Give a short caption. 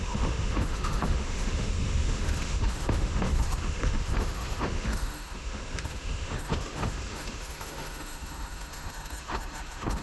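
Mountain bike ridden on a dirt trail: tyres rumbling over the ground, with the chain and frame rattling in frequent short clicks and knocks, and wind buffeting the microphone.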